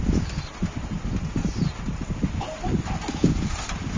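Irregular muffled knocks and bumps of glasses and water being handled on a table, as a glass of cold water holding a colour-changing toy car is set in place.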